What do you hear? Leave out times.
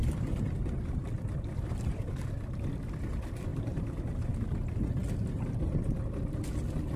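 Steady low rumble of a small outrigger fishing boat at sea: wind and water noise around the hull.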